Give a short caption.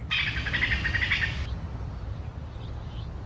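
Forest ambience: birds chirping and tweeting over a steady low rumble.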